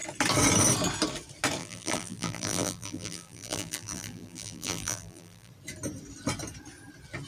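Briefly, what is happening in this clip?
Clinks, knocks and rattling of the steel pipes, cup and fittings of a homemade waste-oil camping stove being handled and set down.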